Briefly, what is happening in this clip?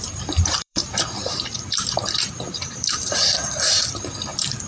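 Close-miked eating: wet chewing and mouth clicks over mouthfuls of dal, rice and fried karela and potato, mixed with the squish of fingers working rice on a steel plate.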